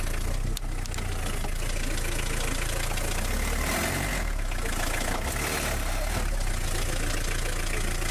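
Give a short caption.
A vehicle engine running, heard from inside the cabin as a steady low rumble.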